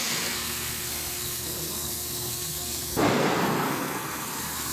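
Steady machinery hum with a high hiss. About three seconds in there is a sudden burst of rushing noise that fades within a second.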